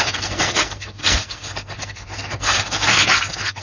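Silicone spatula spreading melted chocolate over a filling in a parchment-lined pan: a series of soft, irregular scrapes.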